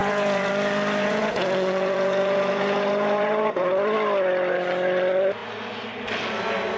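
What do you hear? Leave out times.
World Rally Cars' turbocharged four-cylinder engines running hard on a snow stage, the engine note held high and steady.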